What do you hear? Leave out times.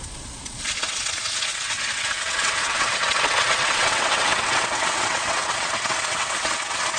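Dried radish greens sizzling in a hot nonstick frying pan while being stirred with a wooden spatula.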